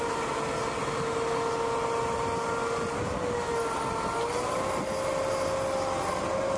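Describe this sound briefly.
1999 International digger truck running, with the Altec digger derrick's hydraulics working as the boom is operated.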